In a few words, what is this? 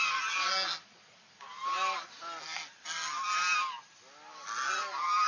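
swan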